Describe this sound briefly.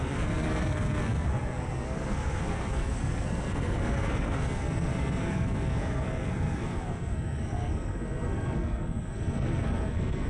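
Onboard sound of a radio-controlled model airplane in flight: heavy wind noise over the microphone, with the motor and propeller whine rising and falling in pitch with throttle and manoeuvres.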